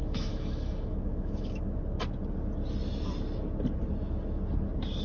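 Steady low rumble with a faint hum in a car's cabin. A child sips from a drink can a few times, soft and short, with a small click about two seconds in.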